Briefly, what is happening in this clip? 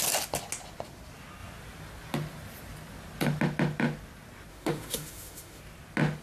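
Small knocks and clicks of an AeroPress coffee maker being assembled by hand, the filter cap fitted and the chamber set down on a glass mug.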